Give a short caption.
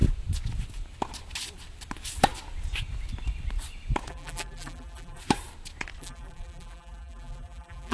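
Tennis balls struck by racquets and bouncing on a hard court during a baseline rally: a string of sharp pops at an irregular pace.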